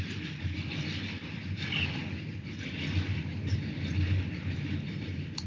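Steady background noise, a low rumble with a hiss above it, with a single sharp click near the end.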